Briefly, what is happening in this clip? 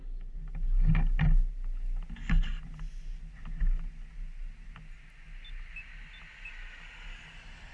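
Low rumble on an action camera's microphone with scattered sharp clicks and knocks, typical of wind and handling on the camera mount.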